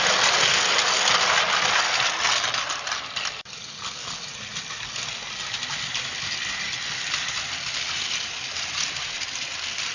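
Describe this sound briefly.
Battery-powered Plarail toy train's small electric motor and gearbox whirring as it runs on plastic track.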